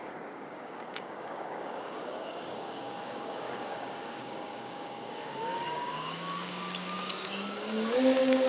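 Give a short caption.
Radio-controlled model airplanes heard across a run of short clips: steady propeller and motor noise from models in flight and taxiing on grass.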